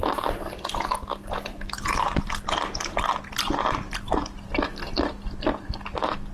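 Crunchy chewing of sliced ready-to-eat sea cucumber: a quick, irregular run of crisp crunches and crackles, several a second, with the mouth closed.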